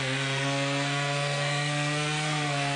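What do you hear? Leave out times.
Sachs Dolmar 166 two-stroke chainsaw cutting through a thick log under load, on a freshly rebuilt top end.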